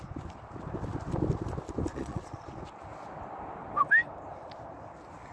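Irregular dull thumps of footsteps on grass, with wind buffeting the microphone. About three and a half seconds in comes a short, high, rising squeak in two parts.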